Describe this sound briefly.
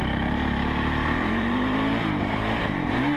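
Yamaha YZ450F's single-cylinder four-stroke engine under way on a dirt track.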